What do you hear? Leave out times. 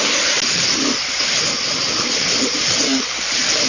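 Handheld electric sander running against the edge of a bent wooden strip ring: a steady whirring hiss with the scrape of abrasive on wood.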